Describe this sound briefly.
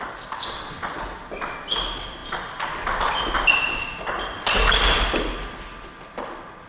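Table tennis rally.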